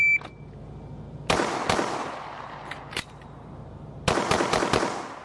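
A shot timer beeps once to start, then a handgun fires two quick shots, a couple of clicks follow as the pistol is reloaded, and four more shots come in fast cadence. This is a timed Fundamental Accuracy and Speed Test run: two shots, a slide-lock reload, then four shots.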